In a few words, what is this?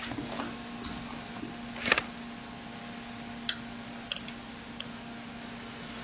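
gerbil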